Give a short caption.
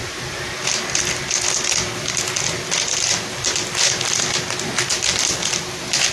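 Rapid plastic clicking and clacking of a stickerless 3x3 speedcube being turned fast in a solve.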